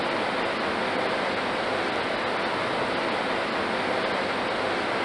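Steady machinery noise of an automated engine assembly line: an even rushing hum with no distinct knocks or clicks.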